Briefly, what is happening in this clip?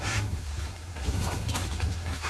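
Cardboard packaging being handled: a small tuner box opened and its folded card insert slid out, with rustling, scraping and light taps, and a louder rustle late on. A steady low hum runs underneath.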